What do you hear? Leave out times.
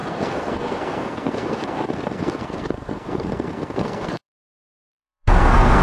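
Road and wind noise from inside a moving car.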